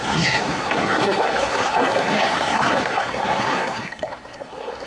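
Shallow river water splashing and sloshing around an angler's hands and a large taimen held in the current to revive it before release. The splashing eases about four seconds in.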